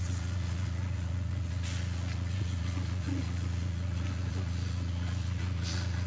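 A steady, low mechanical hum runs throughout, with a few faint, brief rustles over it.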